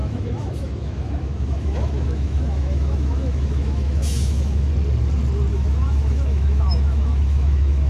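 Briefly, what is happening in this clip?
Busy city street.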